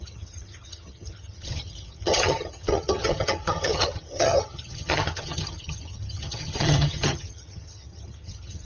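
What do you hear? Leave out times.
Water splashing and sloshing in a basin as chopped napa cabbage is washed by hand, squeezed and stirred in the water.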